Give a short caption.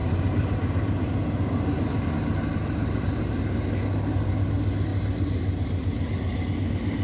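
Standard-gauge freight train's wagons rolling across an elevated concrete viaduct.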